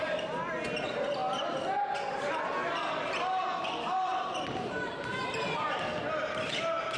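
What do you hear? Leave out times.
A basketball dribbled on a hardwood gym floor, with short repeated bounces. Players and spectators shout and talk over it, with no clear words.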